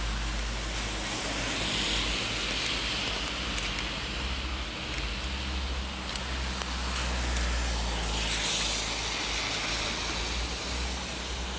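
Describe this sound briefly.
Street traffic on a wet road: cars passing with a tyre hiss that swells and fades several times, over a steady low rumble.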